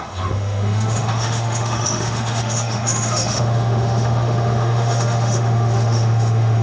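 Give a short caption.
Komatsu D53P crawler bulldozer's diesel engine running steadily under load as it pushes soil with its blade.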